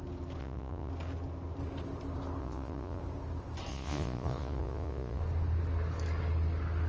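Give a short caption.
An engine running steadily with a low hum.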